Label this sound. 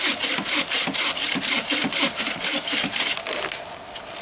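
bow saw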